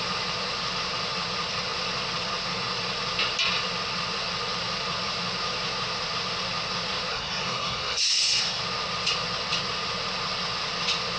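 A steady hum of an idling engine, with a few light clicks and, about eight seconds in, a short loud burst of hissing air.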